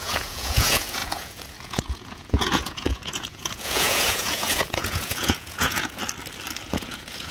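Plastic bags crinkling and rustling as they are handled, with dry leaves crackling underfoot.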